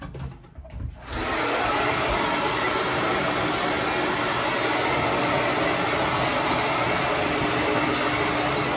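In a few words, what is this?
hair dryer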